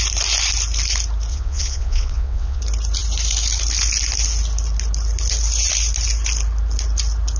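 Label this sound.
leaves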